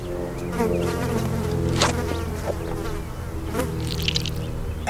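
A steady low buzzing drone, with a few light ticks and rustles over it.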